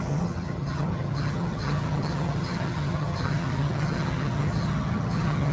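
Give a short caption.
Race car engine heard from a hood-mounted camera.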